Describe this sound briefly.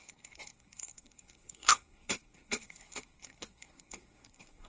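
Close-up chewing of a mouthful of dry Cocoa Puffs, a crunchy corn-puff cereal.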